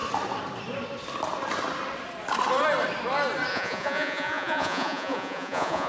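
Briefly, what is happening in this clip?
Pickleball rally in a large indoor hall: sharp pops of paddles striking the plastic ball and the ball bouncing on the court.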